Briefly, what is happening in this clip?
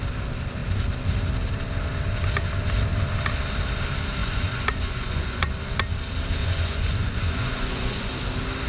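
Sea-Doo Spark jet ski running at speed over open water: its three-cylinder Rotax engine holds a steady tone over the rush of water and wind buffeting the microphone.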